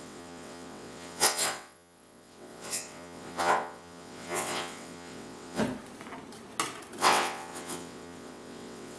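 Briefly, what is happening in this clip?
Steel kitchen knives clinking and clattering as they are handled and set down on a wooden table, and a knife blade knocking against a metal baking pan while cutting a tray of cookie bars. Irregular sharp clinks and knocks, about a dozen, with gaps between them.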